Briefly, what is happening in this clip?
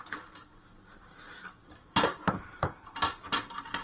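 Ribbed flexible metal arm and its metal fittings being handled.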